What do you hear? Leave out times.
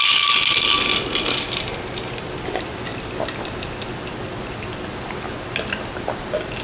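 Close-up chewing of crispy fried chicken.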